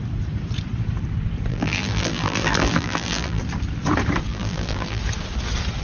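Wet mud squelching and slapping as hands and a small digging tool work at a crab's burrow, in irregular bursts with the loudest cluster a little before the middle.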